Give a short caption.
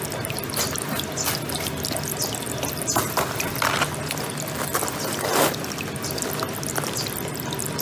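A thin stream of water pouring from a bamboo spout into a small water-filled bowl pond: a steady trickling splash.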